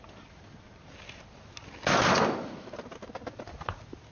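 A single shotgun shot about two seconds in: one sharp, loud blast that dies away over about half a second. A few faint clicks are heard before and after it.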